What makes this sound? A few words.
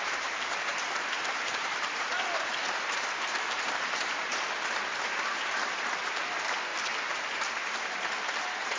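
audience applause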